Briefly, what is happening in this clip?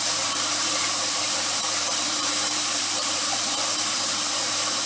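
Zanussi Electrolux 1200 6kg front-loading washing machine running on test, giving a steady, unchanging hiss with a faint low hum underneath.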